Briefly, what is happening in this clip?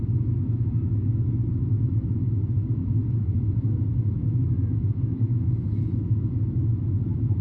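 Jet airliner cabin noise heard from a window seat: a steady low rumble of engines and airflow, unchanging throughout.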